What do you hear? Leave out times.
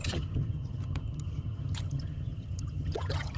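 Water sloshing and splashing around a kayak in several short bursts, over a steady low hum.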